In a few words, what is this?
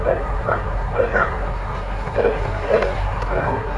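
dog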